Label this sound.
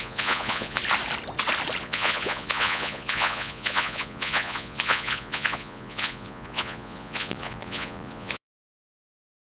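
footsteps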